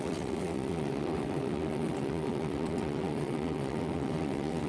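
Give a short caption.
Steady Airbus airliner cabin noise from a window seat during descent: engine and airflow rushing, with a steady low hum throughout.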